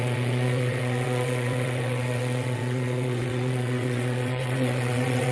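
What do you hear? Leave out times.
Small quadcopter drone's motors and propellers buzzing in a steady hum, as when it hovers.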